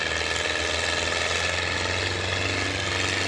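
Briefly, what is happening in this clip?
Belarus 80.1 tractor's four-cylinder diesel engine working under heavy load as it hauls a high-piled sugarcane trolley.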